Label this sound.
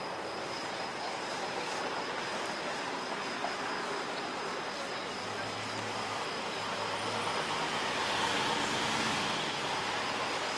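SUV engine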